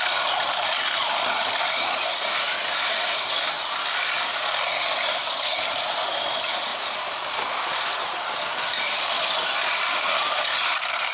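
Carrera slot cars running on a plastic track: a steady mechanical buzz and whir of their small electric motors and gears, with faint whines that rise and fall as they speed up and slow down.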